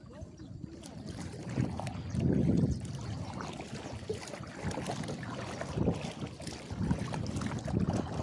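Kayak moving through calm water, with splashes from paddle strokes and wind rumbling on the microphone in irregular gusts.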